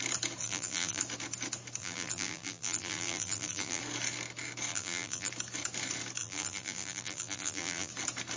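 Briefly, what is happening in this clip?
Homemade mini SCARA arm pen plotter drawing letters at high speed: rapid, irregular clicking and ticking from its small motors and arm as it moves, over a steady low hum.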